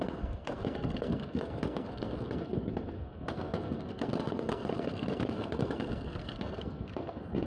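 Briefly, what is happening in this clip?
Fireworks going off in a dense, unbroken barrage: many aerial shells bursting, with rapid bangs and crackling overlapping one another.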